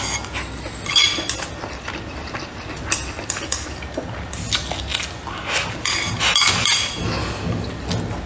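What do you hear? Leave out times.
Chopsticks clicking and scraping against a ceramic bowl, in scattered sharp clinks, with close-up chewing between them.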